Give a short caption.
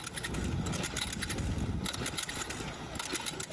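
Small single-cylinder Tecumseh HS40 engine on a vintage mini bike being pull-started by hand: several pulls of the recoil starter, each a short burst of the engine turning over. It does not settle into a steady run. This is a first start after restoration, with the carburetor left untouched.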